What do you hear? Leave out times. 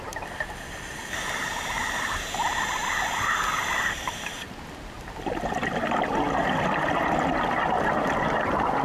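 A scuba diver's own breathing through the regulator, heard underwater.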